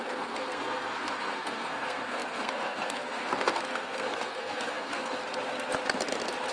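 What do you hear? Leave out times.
Lionel O gauge model train running on its track, heard close up from on board: a steady electric-motor hum over the rumble of the wheels, with occasional clicks.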